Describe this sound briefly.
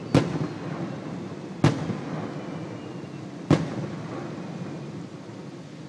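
Aerial firework shells bursting.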